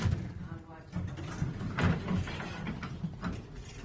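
Jolley elevator's doors sliding open after the call button is pressed, over a low rumble, with a knock about two seconds in.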